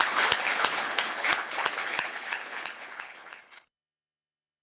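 Audience applauding, with one nearby clapper's sharp claps standing out about three times a second. The applause dies away and stops about three and a half seconds in.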